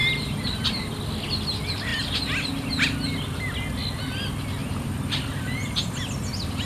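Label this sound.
birds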